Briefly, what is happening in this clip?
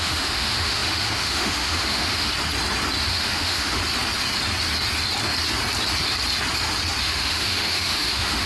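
Floodwater rushing fast over stones and gravel, a loud, steady churning of water with a deep low rumble.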